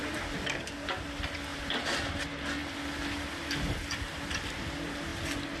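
Concrete pump running steadily with a constant low hum, with scattered short clicks and knocks from work in the wet concrete.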